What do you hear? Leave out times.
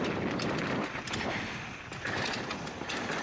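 Polygon Siskiu N9 mountain bike rolling fast down a dirt trail.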